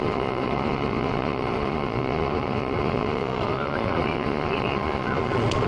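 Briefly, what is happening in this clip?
Steady hum of idling vehicles under faint, indistinct voices, with a few sharp clicks.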